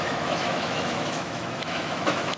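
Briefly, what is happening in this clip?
Long-reach demolition excavator at work: its engine and hydraulics run steadily with a whine, over the crunching and grinding of concrete being pulled down, with sharp knocks now and then.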